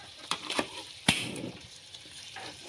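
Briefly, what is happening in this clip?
Catfish pieces frying in a pan with a faint sizzle and crackle, as a metal spatula stirs them, clicking sharply against the pan a few times.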